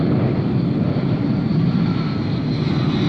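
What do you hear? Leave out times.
Military fixed-wing aircraft flying by low.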